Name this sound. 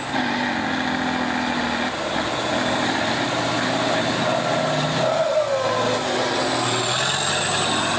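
truck engine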